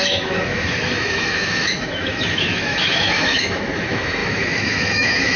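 Cockatiel chick begging with harsh, buzzy calls while an adult cockatiel feeds it, the calls running on almost without pause and breaking briefly twice.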